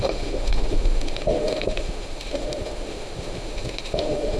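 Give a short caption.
Muffled underwater sound heard through a submerged camera.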